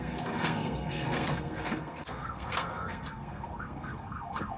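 Hand crank turning a semitrailer's JOST landing-gear legs in low gear, a steady mechanical whirr with clicks as the legs lower onto the ground. In the second half a warbling squeal rises and falls about three times a second.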